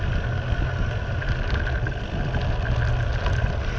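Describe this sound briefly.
Wind buffeting the action camera's microphone during a descent on a gravel road, with tyres crunching and rattling over loose stones.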